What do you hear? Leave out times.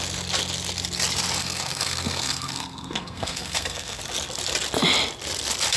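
Thin plastic bag crinkling on and off as a hand squeezes cooked rice out of it onto a plastic feeding tray for cats.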